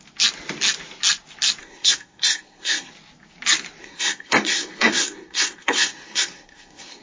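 Hand ratchet fitted with a 5/32 Allen bit, clicking as it is worked back and forth on a bolt: about two to three clicks a second, a short pause a little before halfway, then fainter clicks near the end.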